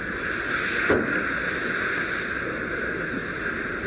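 Fire hose stream hitting a burning car, a steady loud hiss of spraying water and steam. A single sharp knock about a second in.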